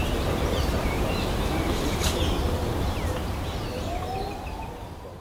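Garden ambience with small birds chirping now and then over a low rumble, fading out over the last couple of seconds.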